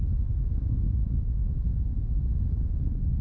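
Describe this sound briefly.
BMW F700GS's 798 cc parallel-twin engine running at road speed under a steady low rumble of wind and road noise on the handlebar-mounted action camera's microphone.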